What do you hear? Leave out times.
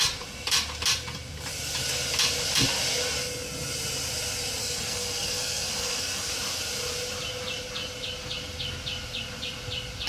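Fermented snakehead fish sizzling in oil and fish sauce in a steel wok over a portable gas stove.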